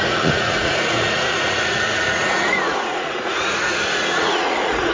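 EGO POWER+ power head with the 22-inch bristle brush attachment running, its spinning bristles sweeping sand along a concrete edge: a steady whir with a high motor whine. It shuts off right at the end.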